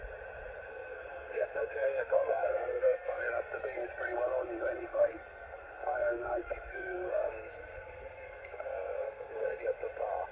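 A man's voice received over 2 m SSB radio from the Yaesu FT-817's speaker: thin, narrow-band speech over a steady bed of receiver hiss.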